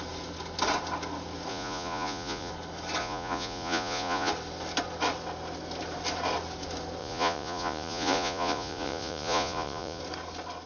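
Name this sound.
soil screener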